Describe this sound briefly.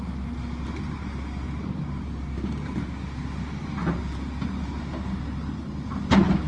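Hitachi hydraulic excavator's diesel engine running steadily through demolition of a cinder-block building, with a few faint knocks.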